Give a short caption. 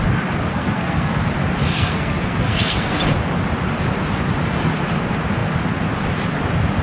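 Wind buffeting the microphone: an uneven low rumble.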